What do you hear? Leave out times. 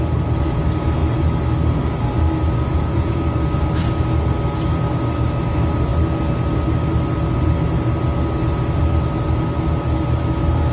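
Floor-standing air conditioner running.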